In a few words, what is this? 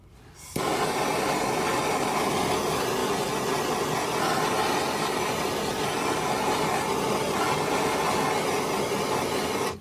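gas torch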